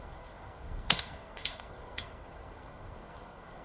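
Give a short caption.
Dry dead twigs snapping off a pine trunk.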